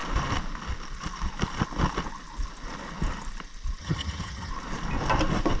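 Irregular clicks and knocks of a mixing cup and paint cans being handled while automotive sealer, hardener and reducer are poured and mixed, over a steady low rumble.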